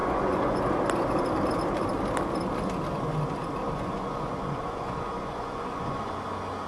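Cabin noise of a 1989 Mercedes 300 TE 4MATIC's straight-six engine and tyres at low town speed, steadily fading as the car slows. Two light clicks are heard, about a second in and again a little later.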